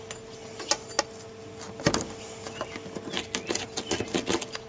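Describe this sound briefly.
Pizza cutter wheel rolling through a grilled pizza's crust on a perforated metal pizza pan: a run of irregular clicks and crunches as it cuts.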